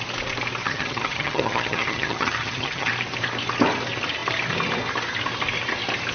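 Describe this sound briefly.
Rose tteokbokki bubbling in its thick red sauce in a sauté pan on the stove, a steady crackle of small popping bubbles. A low steady hum runs underneath.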